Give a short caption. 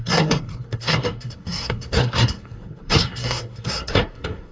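Irregular metallic clicks, clinks and scrapes as a metal plate is fitted over the air intake at the bottom of a sheet-steel wood stove's door, to cut the draught that makes the stove burn too much wood.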